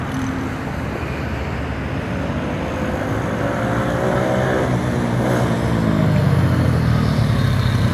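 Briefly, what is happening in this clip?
A 125cc four-stroke sport ATV engine being ridden, its pitch climbing as it accelerates and falling as it eases off, several times over.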